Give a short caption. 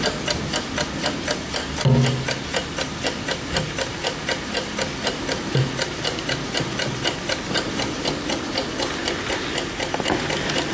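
Mechanical movement of a 1972 Bayard Donald Duck alarm clock ticking quickly and evenly.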